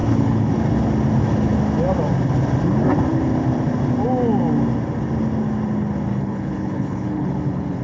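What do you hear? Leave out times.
Camaro SS 1LE's V8 engine heard from inside the cabin, pulling steadily at high revs in fourth gear at close to 100 mph.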